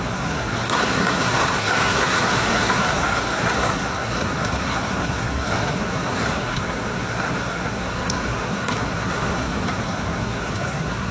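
Heavy rain pouring down steadily during a storm, with a low steady hum underneath.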